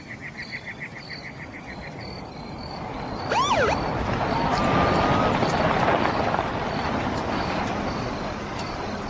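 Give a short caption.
Crickets chirping at night in regular, evenly spaced pulses.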